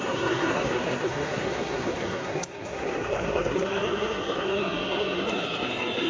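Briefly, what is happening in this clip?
Radio-controlled scale construction models running: a steady engine sound that rises and falls in pitch.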